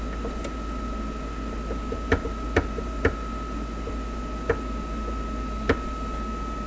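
Five light, sharp clicks spread over a few seconds as fingers handle the exposed needle-bar mechanism of a Juki HZL-27Z sewing machine, with its front cover off. Under them is a steady faint high whine and a low hum.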